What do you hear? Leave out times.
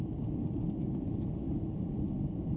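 Steady cabin rumble of a Boeing 767 in its climb: engine and airflow noise heard inside the passenger cabin, even and deep with no change in level.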